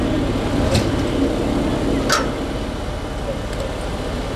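Fire engines running steadily with a constant low rumble, cut by two short sharp clicks, about half a second in and again about two seconds in.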